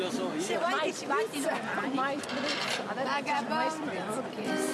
diversa-mente
giornata in piazza DIVERSAMENTE 10 OTTOBRE